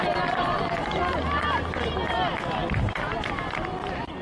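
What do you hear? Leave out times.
Many voices shouting and calling out across an open soccer field during play, none of them clear enough to make out words, with scattered short clicks among them.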